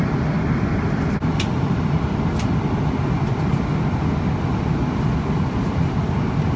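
Steady low cabin noise of a Boeing 777-200 airliner in flight, an even engine and airflow rumble heard from an economy-class seat.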